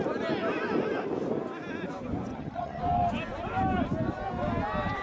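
Players' voices calling out across a grass field, with drawn-out shouts that grow clearer in the second half, over a low outdoor rumble.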